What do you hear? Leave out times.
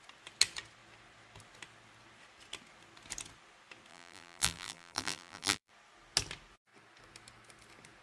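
Scattered light clicks and taps of plastic and small tools as the opened PS5 controller is handled, spaced irregularly over faint room tone.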